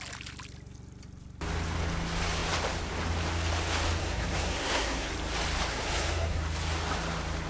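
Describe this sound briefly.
Small fishing boat under way.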